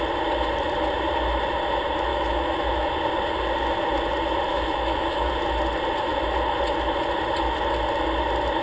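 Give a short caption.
Aircraft engine drone heard inside the cockpit, steady and unchanging in pitch and level.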